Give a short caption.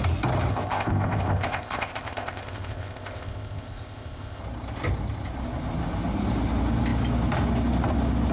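Heil 5000 rear-loading garbage truck at work: a cart banging and clattering on the hopper's cart tipper.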